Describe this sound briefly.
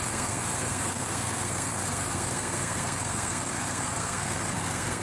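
Honda engine of a wooden river boat running steadily under way, an even, unbroken drone with a low hum.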